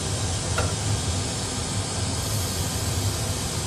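Steady cockpit noise of an Airbus A320 full-flight simulator during a high-speed emergency descent: an even rushing of air over a low hum, with one faint click about a second in.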